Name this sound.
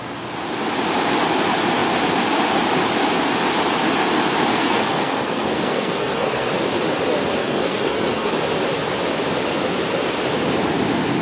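ocean waves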